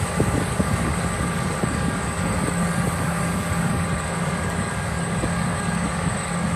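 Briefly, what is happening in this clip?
Caterpillar 312E L tracked excavator's diesel engine running steadily while the boom, arm and bucket are worked.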